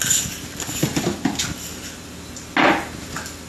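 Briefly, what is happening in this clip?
Frozen teething ring knocking and clattering on a hardwood floor as a puppy paws, drops and mouths it: irregular sharp knocks, a few louder than the rest, scattered throughout.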